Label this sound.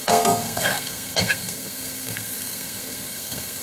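strainer in wok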